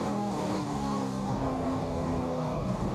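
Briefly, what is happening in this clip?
Race car engine heard from inside the cockpit at speed, its pitch climbing under acceleration and dropping off again several times as the throttle is lifted.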